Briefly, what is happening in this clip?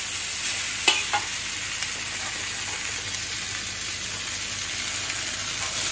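Noodles and vegetables sizzling in a wok as they are stir-fried, a steady hiss broken by a few sharp clicks of the steel slotted spatula against the pan.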